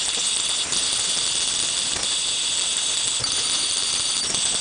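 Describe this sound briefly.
Crowd and fireworks noise sped up for a time lapse: a loud, high-pitched hiss with steady whistling tones that switch abruptly, and scattered crackles.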